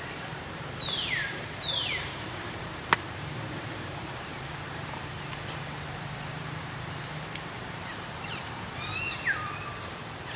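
Three short, high animal calls, each sliding quickly down in pitch: two close together about half a second in and one near the end. There is a single sharp click about two and a half seconds in, over a steady low hum.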